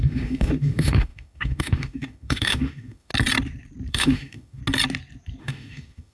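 Wooden spatula scraping and knocking against a nonstick kadai while stirring masala-coated paneer cubes, in a run of quick strokes that thin out and stop near the end.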